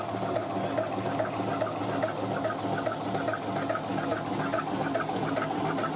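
Gaulin three-plunger high-pressure homogenizer running under load at just under 3,000 psi, its plunger pump giving a fast, even rhythmic clatter over a steady drone.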